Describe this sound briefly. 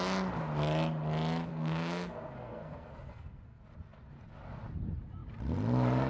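A classic coupe's engine being revved hard and let off over and over as the car spins in tight circles on loose dirt, with its driven wheels spinning and scrabbling.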